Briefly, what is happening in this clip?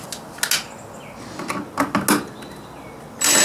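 Light clicks and knocks as wires and a wall switch are pushed into a plastic electrical box.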